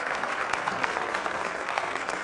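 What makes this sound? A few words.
applause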